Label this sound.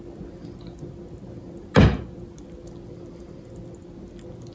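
knock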